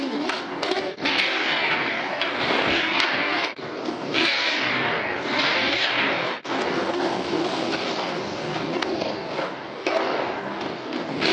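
Skateboard wheels rolling hard on rough concrete with a loud grinding rumble, broken by sharp clacks and knocks of the board popping and landing. The sound cuts off and restarts abruptly a few times.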